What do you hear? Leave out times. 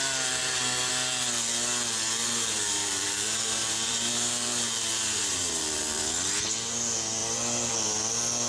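Two-stroke cut-off saw cutting through steel rail: the engine runs at high revs, its pitch dipping and recovering several times as the blade is pressed into the cut, over a loud, continuous grinding hiss.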